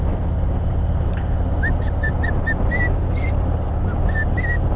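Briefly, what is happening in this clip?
Motorcycle riding at road speed: a steady low engine rumble mixed with wind noise.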